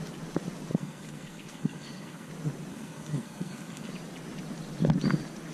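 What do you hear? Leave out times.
Footsteps crunching through dry pine needles and twigs: scattered cracks and snaps.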